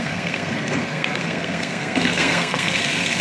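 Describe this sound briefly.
Maggi noodles with scrambled egg sizzling in an oiled frying pan while being stirred with a wooden spoon.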